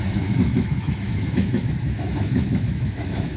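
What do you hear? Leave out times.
Bombardier M5000 light-rail trams running on the line.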